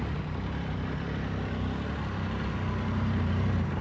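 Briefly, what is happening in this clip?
Maruti 800's small three-cylinder petrol engine running as the car drives over rough ground.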